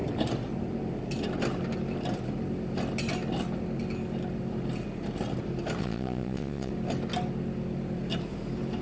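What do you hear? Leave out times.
Kubota micro excavator's small diesel engine running steadily under load while the arm and bucket dig into dirt, with irregular clicks and clanks from the bucket, pins and stones.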